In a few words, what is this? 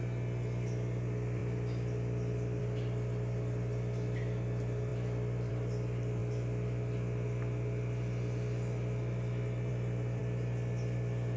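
aquarium pump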